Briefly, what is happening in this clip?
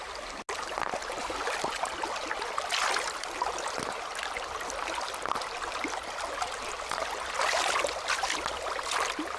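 Shallow, rocky river flowing steadily, with short splashes and knocks of river stones being lifted out of the water and set down on one another.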